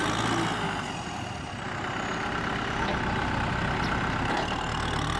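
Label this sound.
tractor engine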